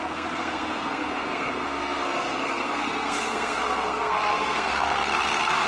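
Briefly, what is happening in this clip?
Diesel engine of a 6x6 off-road trial truck pulling hard under heavy throttle as it ploughs through deep muddy water, with the rush and splash of water thrown up by the wheels.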